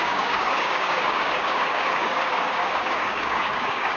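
Stadium crowd applauding, a steady loud wash of clapping.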